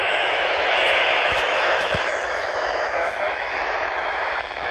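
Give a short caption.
Yaesu FT-470 handheld receiving the AO-91 amateur satellite's FM downlink: steady radio hiss with weak, noisy voices of other amateur stations coming through.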